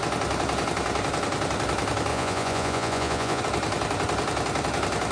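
CNY E900 computerized embroidery machine stitching a design: a fast, steady clatter of needle strokes as the hoop is driven, the machine running a test after its mainboard was replaced.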